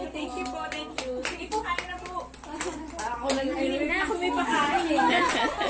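Women laughing and talking excitedly, with sharp hand claps scattered through.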